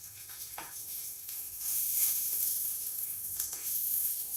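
Chopped coriander and peanut powder sizzling softly in oil in a kadhai while a silicone spatula stirs them, with a few light knocks of the spatula against the pan. The sizzle grows louder about two seconds in.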